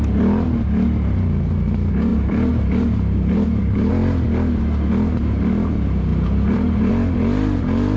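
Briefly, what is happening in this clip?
ATV engines revving hard in an off-road mud race, their pitch rising and falling again and again, over a steady low rumble.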